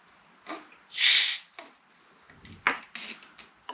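A can of Cherry Pepsi cracked open by its ring-pull: a short sharp hiss of escaping gas about a second in, followed by a thud and a few light clicks and knocks.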